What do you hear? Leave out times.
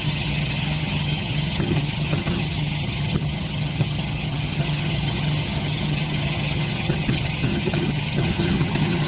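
Small engine of a portable hydraulic power pack running steadily beside the rail.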